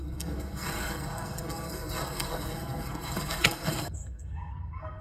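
Dry brush and briars rustling and crackling for a few seconds, with one sharp snap near the end. It cuts off suddenly, and rabbit hounds start baying on a rabbit.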